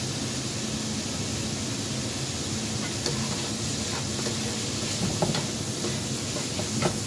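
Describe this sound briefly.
Pork chow mein sizzling in a frying pan.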